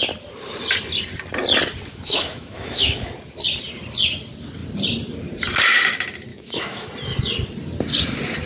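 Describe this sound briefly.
Small birds chirping over and over in short, high, falling notes.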